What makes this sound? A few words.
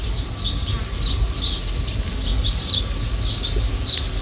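bird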